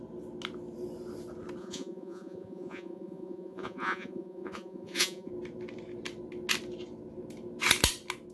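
Sharp metal clicks and knocks from handling an HK P7 PSP pistol and its magazine. They come singly every second or so, with the loudest cluster of clicks about seven and a half seconds in.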